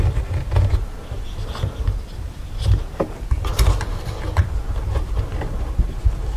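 Hands handling a plastic propeller holder and a DJI Mavic Air 2 drone's folded propellers: faint, scattered light clicks, taps and rubbing as the holder is worked into place over the blades.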